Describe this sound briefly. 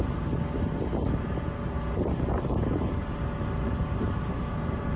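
Tour boat's engine running steadily under way, a continuous low rumble, with wind buffeting the microphone.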